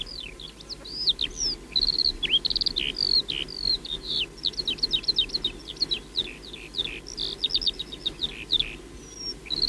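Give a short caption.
Small birds chirping and twittering: a busy, continuous run of short quick notes and downward-sweeping calls, fairly faint.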